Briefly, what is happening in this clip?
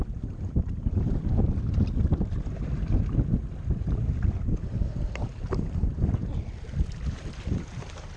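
Wind buffeting an action camera's microphone, a loud, constantly fluctuating low rumble, with small waves washing against the rocks of a breakwater.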